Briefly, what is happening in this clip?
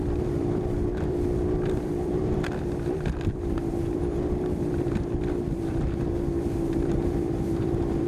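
Mercury Racing 250 outboard on a Bullet 21XD bass boat, running steadily at high speed with wind buffeting the microphone.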